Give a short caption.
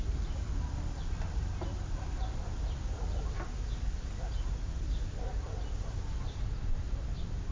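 Broccoli and green beans sizzling in a frying pan.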